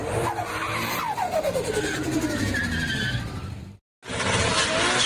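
A car's engine revving with tyres squealing, the engine note falling away, cut off by a brief dead silence about four seconds in; more tyre squeal and engine noise follow after the gap.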